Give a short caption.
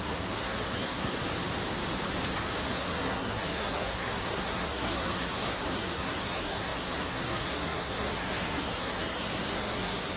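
Hurricane surf crashing and wind buffeting the microphone: a loud, steady roar heavy in low rumble.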